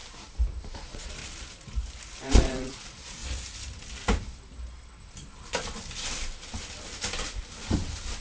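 Cardboard box and plastic wrapping being handled: scattered knocks and thumps with rustling, and a brief vocal sound about two and a half seconds in.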